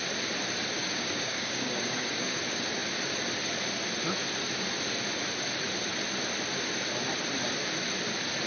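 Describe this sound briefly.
Steady rush of water flowing over the rocks of a shallow stream.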